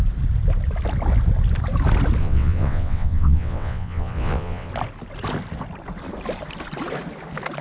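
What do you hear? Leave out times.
Wind buffeting the microphone while a kayak moves on choppy water, with repeated small splashes and lapping of water against the hull.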